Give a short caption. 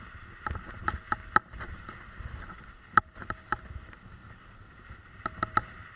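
Wheels rolling down a rutted, snow-covered track: a steady crunching hiss of snow with frequent irregular sharp clicks and knocks from the bumps.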